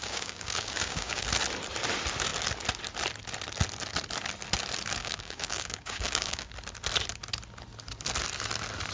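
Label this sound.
plastic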